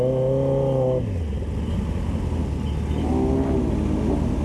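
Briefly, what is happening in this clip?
Kawasaki ZX-10R's inline-four engine at low revs while the bike rolls slowly.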